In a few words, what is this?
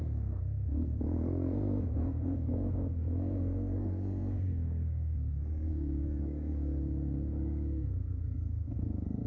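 engine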